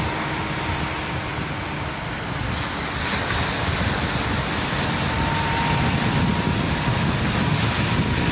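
Ocean surf washing onto the beach, with wind rumbling on the microphone; the rumble grows louder about halfway through.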